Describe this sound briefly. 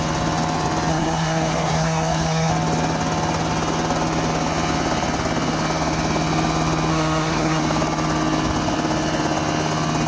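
Homemade single-seat coaxial helicopter running, its engine driving both spinning rotors. It makes a steady mechanical drone with a strong low hum that holds an even pitch and level throughout.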